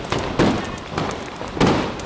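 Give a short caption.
Fireworks and firecrackers going off all over the city, a dense, continuous barrage of bangs and crackling pops with occasional short falling whistles.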